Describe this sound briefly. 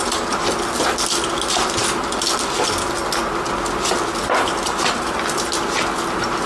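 Deviant Moon tarot cards being shuffled and drawn by hand: soft, irregular card flicks and taps over a faint steady hum.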